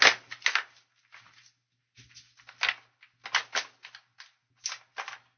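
Irregular short rustles and scrapes of packaging handled as a cigar box is opened, loudest right at the start.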